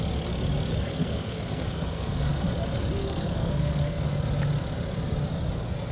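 Open-air market crowd ambience: a steady low rumble with people talking nearby.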